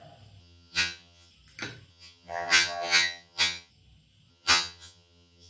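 Metal spoon and fork clinking and scraping against a ceramic plate while eating: a series of sharp, separate clinks, the loudest about four and a half seconds in.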